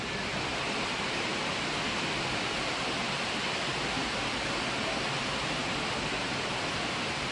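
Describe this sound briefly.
Heavy rain pouring down in a windstorm: a steady, dense hiss of water that cuts in suddenly and holds without a break.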